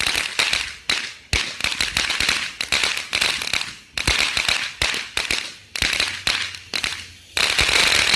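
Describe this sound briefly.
Ground fireworks fountains spraying sparks.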